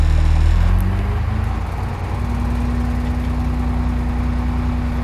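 School bus diesel engine idling, its note shifting and getting a little quieter about half a second in, then a steady hum.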